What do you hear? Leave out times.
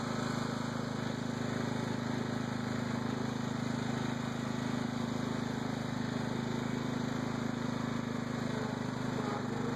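Craftsman riding lawn tractor's engine running steadily while the tractor is driven, heard close up from the seat.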